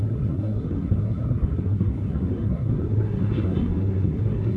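Steady low rumble of motorcycles and cars idling in stopped traffic, with no single engine standing out.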